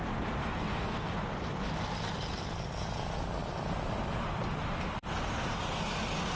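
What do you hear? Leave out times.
Steady wind and road noise on a bicycle-mounted camera moving through city traffic.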